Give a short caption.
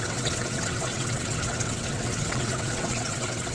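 Water in a koi pond splashing and trickling steadily, with a low steady hum underneath.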